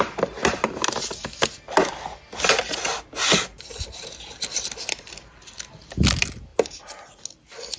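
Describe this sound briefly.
Hands handling a plastic sticker-making case and paper stickers.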